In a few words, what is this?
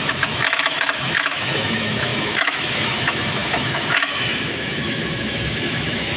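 impact wrench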